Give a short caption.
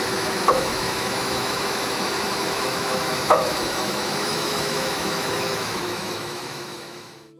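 Angle grinder cutting into the sheet-metal front end of a VW T4 van: a steady motor whine under a loud hiss of the disc on metal.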